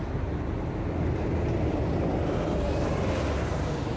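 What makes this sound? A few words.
traffic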